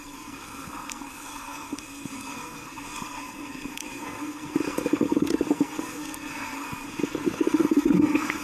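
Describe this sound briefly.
Pool water heard underwater: muffled churning and bubbling as swimmers kick and stroke past, swelling in a few louder surges, with scattered sharp clicks.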